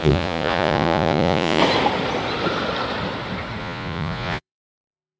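Small waves washing on a sandy beach, with wind on the microphone and a single knock just after the start; the sound cuts off abruptly about four and a half seconds in.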